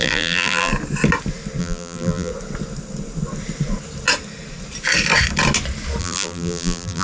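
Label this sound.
dishes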